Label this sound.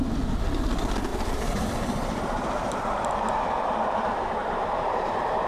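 steam train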